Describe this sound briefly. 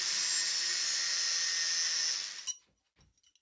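Angle grinder with a thin cut-off disc cutting through a bar of knife steel clamped in a vice.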